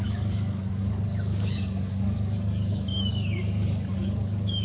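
A steady low motor hum, with a few short high chirping calls that slide down in pitch, about three seconds in and again near the end.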